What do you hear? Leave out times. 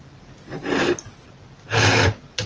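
Metal palette knife scraping and tapping on a palette as it works decorative plaster.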